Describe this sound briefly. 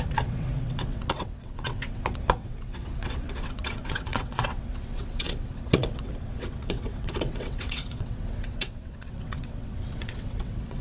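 Small Torx screwdriver backing screws out of a Mac Mini's metal inner plate: many light, irregular clicks and ticks of the bit and screws against metal.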